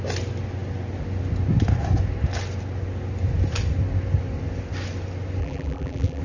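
A steady low mechanical hum, with about five short light clicks and taps as a stainless steel grill grate and a tape measure are handled.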